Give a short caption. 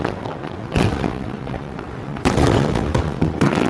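Aerial firework shells bursting one after another in an irregular barrage of sharp bangs.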